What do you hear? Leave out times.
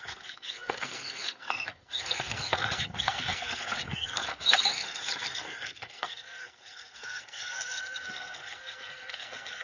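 Axial SCX24 micro RC crawler with an upgraded P90 motor.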